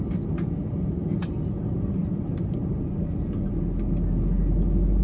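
Airliner cabin noise: steady low rumble of the engines and the aircraft moving on the ground, with scattered light clicks and rattles. About four seconds in, a deep low rumble swells and the noise grows louder.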